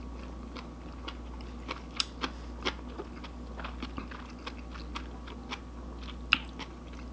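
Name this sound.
eating noodles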